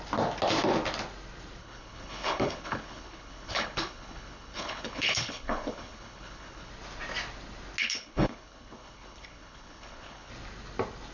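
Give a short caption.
Italian greyhound's claws and paws clicking on a hard floor and tapping and scrabbling against a wooden cabinet door: an irregular run of sharp clicks and knocks.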